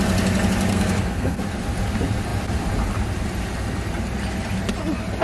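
Vintage RV's engine running while driving, heard from inside the cabin as a steady low drone with road noise. There are a couple of light knocks near the end.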